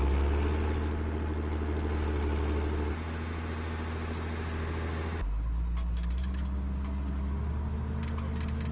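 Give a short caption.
Fiatagri 160-90 DT tractor's six-cylinder turbocharged 8.1-litre Fiat engine working under load, pulling a four-furrow plough.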